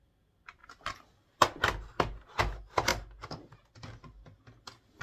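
CD cases being handled and shuffled: a quick, irregular run of small plastic clicks and knocks, with no speech.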